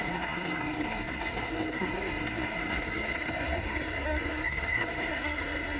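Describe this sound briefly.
Racing car engine under full throttle heard from inside the cockpit, pulling hard and rising in pitch through the gears with upshifts as the car accelerates, a steady high whine over it.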